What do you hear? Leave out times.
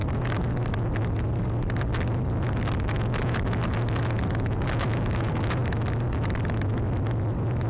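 Mountain bike descending a rough singletrail downhill: a loud, constant rushing rumble with a dense, irregular rattle of clicks and knocks from the bike over the rocky trail.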